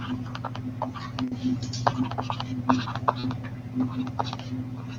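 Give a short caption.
Stylus tapping and scratching on a tablet screen in handwriting, a quick irregular run of faint clicks and short scratchy strokes over a steady low hum.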